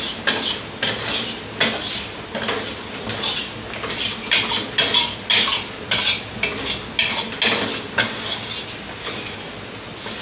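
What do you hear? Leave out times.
A metal spoon scraping and clinking against an enamel bowl and a wok, scraping out leftover bean-paste sauce.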